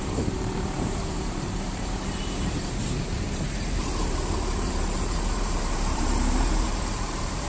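Mercedes-Benz coach's diesel engine running as the bus pulls away and drives past, a steady low rumble that grows a little louder about six and a half seconds in, amid road traffic noise.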